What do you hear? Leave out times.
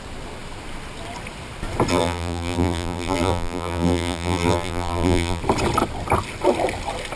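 Water slapping and splashing against the hull of a plastic sit-on-top kayak, with wind on the microphone.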